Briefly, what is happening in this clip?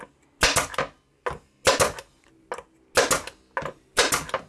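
WORKPRO 20-gauge oil-free pneumatic stapler firing staples into a board.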